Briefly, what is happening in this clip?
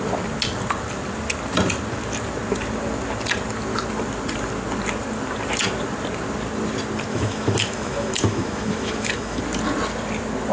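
Two people eating crispy pata (deep-fried pork knuckle) with rice and sliced fruit: chewing.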